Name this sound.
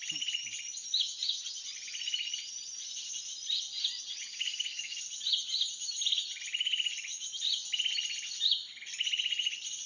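bird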